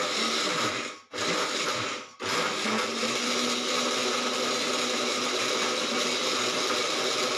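Electric mixer grinder with a stainless-steel jar grinding soaked urad dal with green chilli, ginger and salt into a thick batter with no water added. It runs in two short pulses of about a second each, then steadily for about five seconds.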